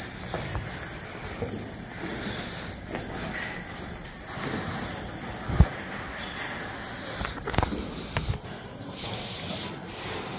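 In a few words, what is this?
cricket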